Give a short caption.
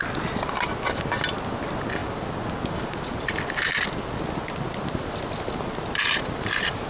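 Close handling of a small metal tin of darning wool, fingers rummaging in it: sharp clicks and short scratchy rustles.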